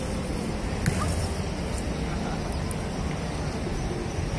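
Steady outdoor background noise, mostly low rumble, with a single sharp click about a second in.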